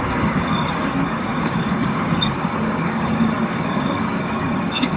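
Ride-on miniature railway train running along its track, with a steady rumble of the small cars' wheels on the rails.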